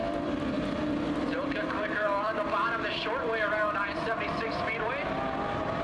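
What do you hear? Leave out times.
Several dwarf race cars' motorcycle engines running hard together around a dirt oval, their notes rising and falling in pitch as the cars accelerate and lift through the laps.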